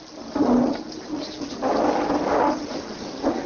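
An audience turning the thin pages of their Bibles, a soft, even papery rustle with a few swells.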